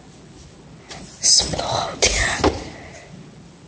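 A person's whisper, a short hissy breath of sound about one and a half seconds in, followed by a few soft noises and faint clicks.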